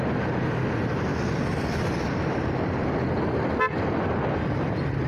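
Kawasaki Fury 125 motorcycle running at cruising speed, its engine hum mixed with steady road and wind noise at the onboard microphone. A brief horn toot sounds about three and a half seconds in.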